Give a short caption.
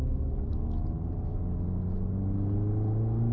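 R56 Mini Cooper S's turbocharged 1.6-litre four-cylinder engine, heard from inside the cabin, over road and tyre noise.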